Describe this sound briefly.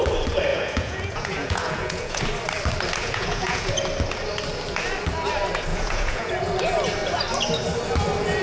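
Basketballs bouncing on a gym floor, many separate thuds throughout, mixed with indistinct players' voices and calls.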